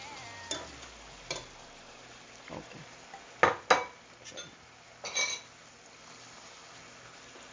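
Pan of tomato masala and soaked black-eyed peas sizzling, with several clinks and knocks of a metal spoon and dishes; the loudest two come close together about three and a half seconds in, and one rings briefly about a second later.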